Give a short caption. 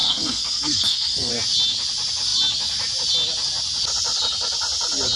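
Recurve bows shot at aerial targets.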